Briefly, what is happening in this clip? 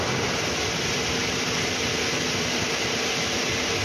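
Steady, loud rushing noise with a faint constant hum underneath, the ambient drone on a ship's open bow deck.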